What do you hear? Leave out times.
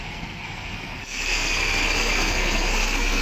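Heavy tipper lorry driving through flood water close by, its tyres hissing and splashing through the water over the low rumble of its engine.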